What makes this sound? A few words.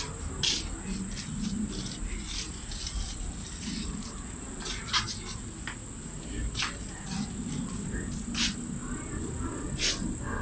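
cricket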